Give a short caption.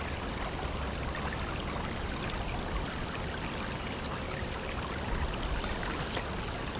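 Shallow creek water running over a rocky, pebbly bed, a steady wash of sound with no pauses.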